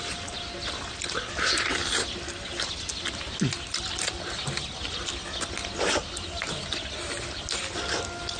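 Close-up eating sounds of people biting into and chewing tender braised chicken by hand: wet chewing and lip smacks, heard as many short sharp clicks scattered irregularly throughout.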